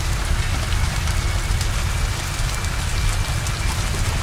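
Steady rain falling, an even hiss over a low rumble.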